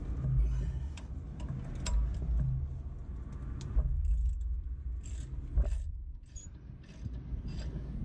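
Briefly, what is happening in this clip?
Scattered metallic clinks and knocks of a 15/16-inch socket and breaker bar being fitted and worked on an engine fitting, over a low steady rumble.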